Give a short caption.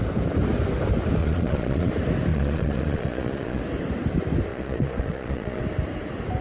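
Ocean surf washing onto a beach, with wind buffeting the microphone in low gusts.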